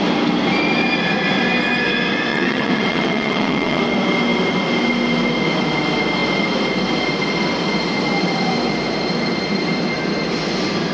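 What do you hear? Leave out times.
Metro trains running through an underground station: a steady rumble with a high whine and wheel squeal.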